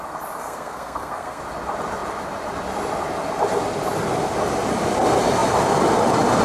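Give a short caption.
A train passing by, its wheels clattering over the rail joints.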